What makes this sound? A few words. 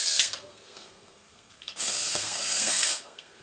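toy motor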